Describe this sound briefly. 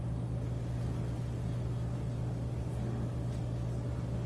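Steady low mechanical hum of room equipment, with a few faint scratches of a pen writing on paper.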